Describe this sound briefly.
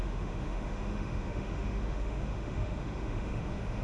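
Car cabin noise while driving on a snow-covered road: a steady low engine and tyre rumble with road noise, the engine note shifting up and down a little.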